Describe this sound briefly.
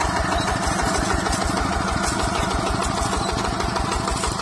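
Single-cylinder diesel engine of a two-wheel hand tractor running steadily under load while ploughing a flooded rice paddy, a rapid even chugging.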